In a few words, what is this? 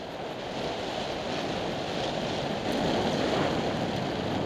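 wind noise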